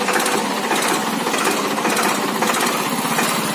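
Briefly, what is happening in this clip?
Ford 3600 tractor's three-cylinder engine idling with a steady, rapid clatter.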